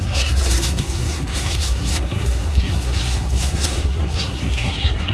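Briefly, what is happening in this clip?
Birds chirping, with a low, steady rumble underneath.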